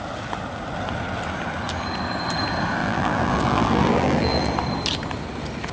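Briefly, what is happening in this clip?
Skateboard wheels rolling over asphalt with scattered clicks from joints and grit.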